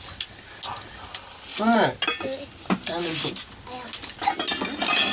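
Metal cooking utensils clinking and scraping against pots, with several sharp clinks, while voices talk over them.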